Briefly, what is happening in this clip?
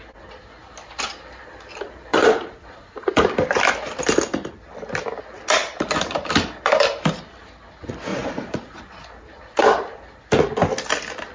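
Repeated plastic clicks, knocks and clatter of a handheld grabber tool gripping and handling mini toy trash bins. A few longer rattling spells come from small items tumbling into a plastic tub.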